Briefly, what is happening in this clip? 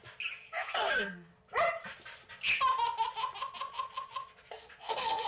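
A baby laughing hard in bursts, including a long run of quick rhythmic laughs, while a dog barks a few sharp times.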